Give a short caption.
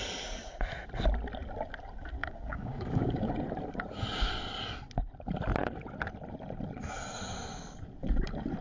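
Scuba diver breathing through a regulator underwater.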